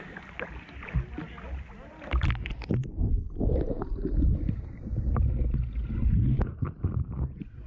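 Water lapping and splashing against a camera held at the surface, with small splashy ticks; about two seconds in it goes under, and heavy muffled underwater sloshing with sharp clicks and low thumps takes over.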